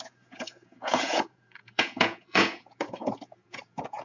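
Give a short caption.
A sealed trading-card box being opened and handled: scattered knocks, taps and scrapes of cardboard and a tin being moved.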